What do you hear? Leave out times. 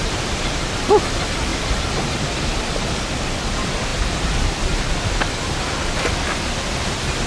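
Steady rushing of a waterfall, heard as an even roar.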